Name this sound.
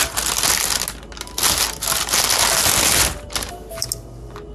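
plastic bag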